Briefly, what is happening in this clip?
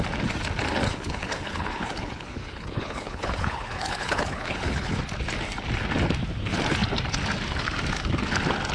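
Wind buffeting an action camera's microphone over the rumble of knobbly tyres on rough dirt and rock and the steady clatter and knocks of a Commencal Meta Power 29 e-mountain bike riding fast down forest singletrack.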